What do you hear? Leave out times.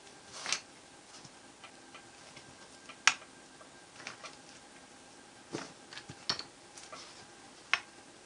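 Small magnetic map blocks clicking as they are picked up, snapped together and set down on a table: sharp clicks at irregular intervals, a dozen or more, with quieter handling sounds between them. A faint steady hum runs underneath.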